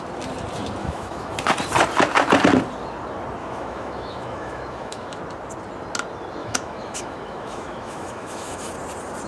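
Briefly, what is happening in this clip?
Air hissing out of a car tyre through its valve as the tyre is let down.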